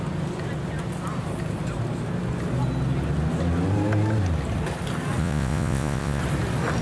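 A large engine running close by with a low, steady rumble; its pitch rises and falls again about three seconds in.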